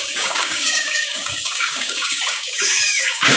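Pigs feeding on sweet potato leaves, with scattered munching and rustling noises. Near the end there is one short, sharp, loud noise from the pen.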